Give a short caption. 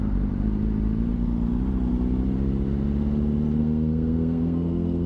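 Sportbike's 600 cc inline-four engine heard from the rider's helmet camera, running at steady cruising revs with the pitch creeping slowly upward.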